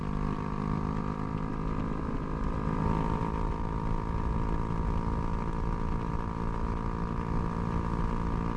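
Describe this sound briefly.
Honda Grom's single-cylinder engine running steadily through an aftermarket Kemimoto exhaust.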